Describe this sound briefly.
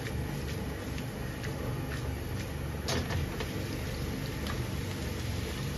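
Udon noodles, sausage and cabbage frying in a frying pan with Worcestershire sauce, a steady sizzle and hiss as they are tossed with chopsticks.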